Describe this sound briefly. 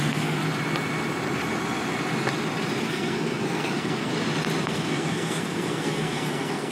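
Diesel truck engine running steadily.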